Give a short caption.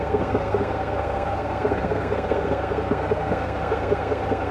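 8mm cine projector running, a steady mechanical whirr and hum with a fine, rapid clatter from the film transport.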